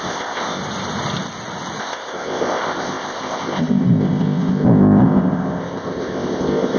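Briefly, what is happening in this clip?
Heavy rain pouring in a severe thunderstorm.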